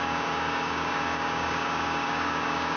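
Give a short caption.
Rough-terrain crane's diesel engine running steadily.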